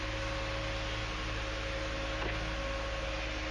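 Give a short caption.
Steady mechanical hum of an engine running at a constant speed, with an even hiss over it.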